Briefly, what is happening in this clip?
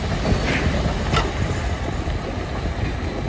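Shantui DH17B2 crawler bulldozer at work: steady diesel engine rumble with scattered metallic clanks from its steel tracks.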